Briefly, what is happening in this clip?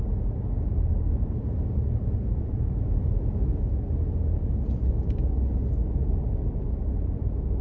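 Steady low road and engine rumble inside a moving car's cabin.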